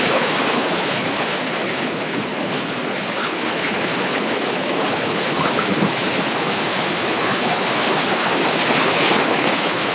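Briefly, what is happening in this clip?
Ocean surf breaking on a beach: a steady rushing wash that swells and eases slowly.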